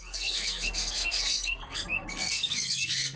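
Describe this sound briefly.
Many caged parrots chirping and squawking at once, a dense stream of short, high calls over a low steady hum.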